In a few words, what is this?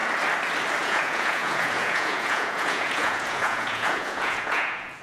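applause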